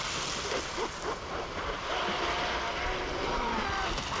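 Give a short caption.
Pro Boat Blackjack 42 RC boat's brushless electric motor whining at speed across the water, its pitch rising and falling with the throttle.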